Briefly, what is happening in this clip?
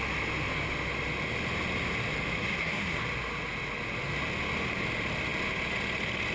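Aerobatic trainer's nine-cylinder radial engine droning steadily in flight, heard from inside the closed cockpit canopy.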